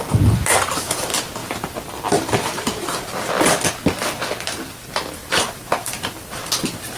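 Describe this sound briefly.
Cardboard diamond painting kit box being handled and opened: scattered rustles, scrapes and taps of cardboard, with a few louder knocks.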